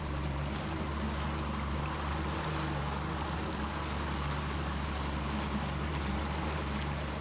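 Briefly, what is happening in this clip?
Small motorboat's engine running steadily under way, with rushing water and wind noise.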